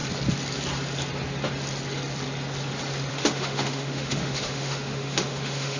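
Steady low hum and hiss of stall background noise, with a few light clicks and taps scattered through it.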